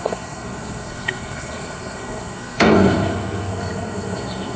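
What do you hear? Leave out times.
Nasatka NMSB XII drop-arm crash-beam barrier in operation.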